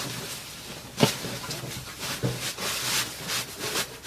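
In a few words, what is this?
bed sheet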